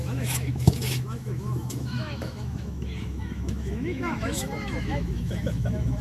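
People chatting and laughing close to the microphone, with one sharp thud about a second in and a steady low hum underneath.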